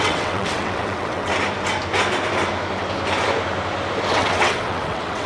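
Balfour Beatty track-laying machine at work: a steady engine hum under sharp clanks and clatters that come at uneven intervals.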